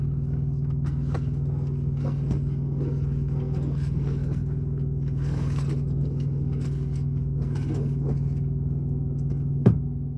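Steady low drone of the semi truck idling, with light clicks and rustles from a shower curtain and its rod being handled. A sharp knock about nine and a half seconds in is the loudest sound.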